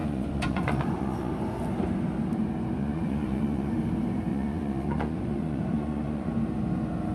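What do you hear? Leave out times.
JCB backhoe loader's diesel engine running steadily under load while the backhoe digs and lifts sand. A faint whine comes and goes, and a few sharp clanks come from the bucket and arm.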